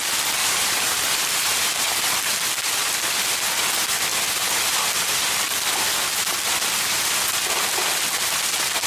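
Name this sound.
rain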